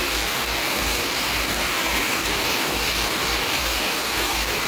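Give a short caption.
Steady rain falling on wet grass and a shallow puddle on gravel, an even hiss of drops throughout.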